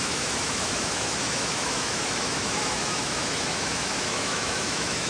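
Steady rush of water pouring and flowing from an indoor water park's play-structure water features, an even, unbroken hiss.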